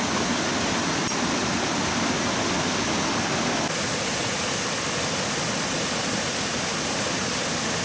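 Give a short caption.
Steady rush of flowing water, like a stream or waterfall, loud and unbroken.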